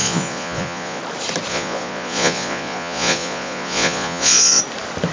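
Kitchen knife slicing a lemon on a wooden cutting board: a few light knocks of the blade on the board, about one a second, then a louder, brief scraping cut a little over four seconds in.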